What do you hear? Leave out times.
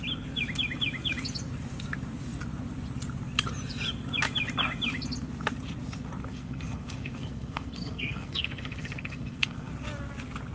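Birds calling: repeated short chirps and two long, even trills of evenly spaced notes.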